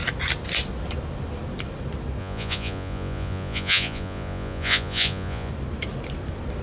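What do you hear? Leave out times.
Irregular sharp clicks and snaps of a quick-release camera mount and phone clamp being handled and fitted together, with about a dozen louder clicks spread unevenly among fainter ones.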